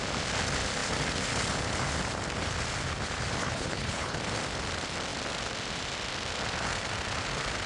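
Steady, loud rush of wind and road noise from a moving vehicle, with wind buffeting the microphone.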